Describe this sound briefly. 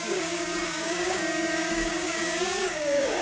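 Small quadcopter drone hovering close by, its propellers giving a steady whirring whine.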